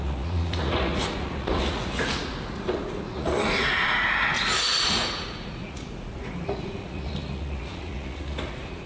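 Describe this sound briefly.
A heavy bench press set: a loaded barbell knocking and clanking in the bench's rack hooks, with a few sharp metal knocks.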